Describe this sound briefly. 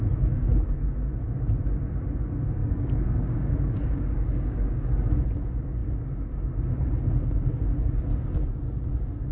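Steady low rumble of engine and road noise heard inside the cabin of a moving car.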